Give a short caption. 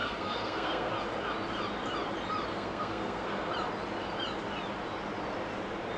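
Birds chirping in quick runs over a steady low rumble.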